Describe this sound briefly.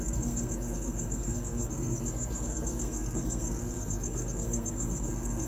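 Steady, high-pitched cricket trill, over a low steady hum.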